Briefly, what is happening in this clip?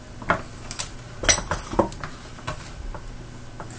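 A few light metallic clinks and taps in short clusters as the soldering iron and tools are handled, over a steady low background hum.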